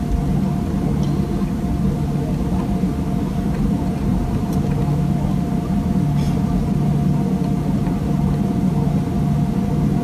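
Cabin noise of an Airbus A320 taxiing after landing: the engines run at idle with a steady low rumble and a thin, steady whine, heard from inside the cabin.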